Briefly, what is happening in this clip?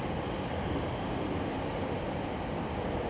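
A Tokyo Metro 8000 series subway train running between stations, with a steady rumble of wheels on rail.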